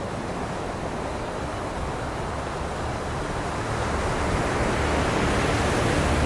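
Ocean surf washing in, a steady rush of breaking waves that slowly grows louder.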